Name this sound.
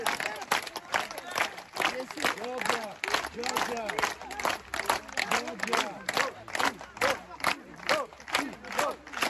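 audience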